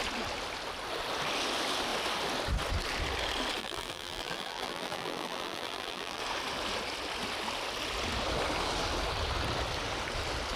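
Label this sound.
river water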